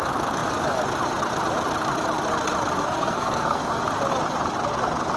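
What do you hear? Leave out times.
Old farm tractor engines running steadily together as a convoy of vintage tractors drives slowly past.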